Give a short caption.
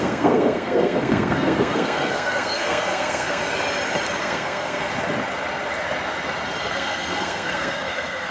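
VIA Rail LRC passenger cars rolling past, the wheels rumbling on the rails with a steady high-pitched wheel squeal.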